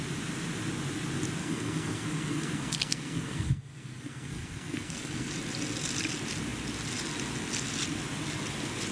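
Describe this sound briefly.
Steady low background hum and hiss of the room and recording.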